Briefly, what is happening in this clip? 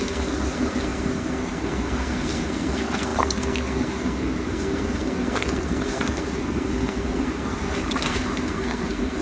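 Water trickling and swishing around the legs of a person wading slowly through a shallow stream, with scattered small splashes and clicks, over a steady low hum.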